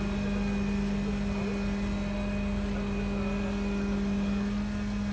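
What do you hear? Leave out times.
Mobile crane's engine and hydraulics running steadily under load while hoisting, with a strong even hum.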